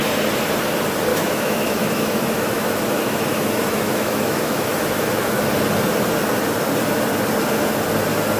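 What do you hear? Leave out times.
Union BFT 102 horizontal borer's spindle running at speed: a steady mechanical whir with a constant hum.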